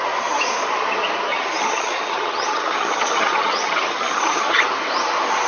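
Forest insect chorus: a thin, high-pitched call that pulses in a steady rhythm, a little faster than once a second, over a steady background hiss. One sharp click sounds near the end.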